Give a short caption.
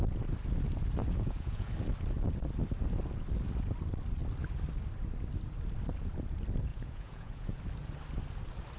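Wind buffeting the microphone, a loud low rumble, over small lake waves lapping at the shore.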